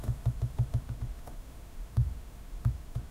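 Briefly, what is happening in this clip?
Soft fingertip taps typing on a phone's touchscreen keyboard to enter a new device name.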